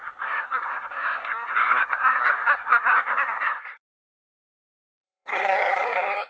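Duck quacking rapidly for about four seconds, then stopping. After a short silence, a sheep gives a single bleat about a second long.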